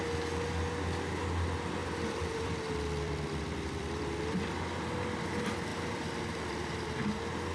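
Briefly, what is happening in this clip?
Caterpillar tracked excavator's diesel engine running steadily under hydraulic load, with a low hum and a whine that dips in pitch several times as the arm and bucket work.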